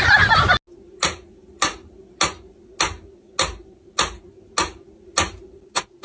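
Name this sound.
metronome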